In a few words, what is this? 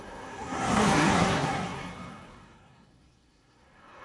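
car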